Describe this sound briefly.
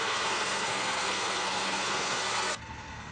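Iskander-M missile launcher vehicle running, a loud steady mechanical noise with faint high whines, while its erector arm raises the missile.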